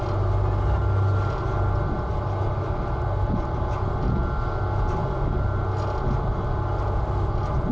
Brooklyn, NY, USA - NYC Ferry, Rockaway Beach to Manhattan
Drone sound of NYC Ferry's engine.
Zoom h6 + contact mic
NYC, New York, USA, 12 July